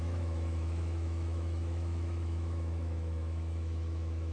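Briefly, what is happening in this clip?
Dune buggy engine running hard across the sand.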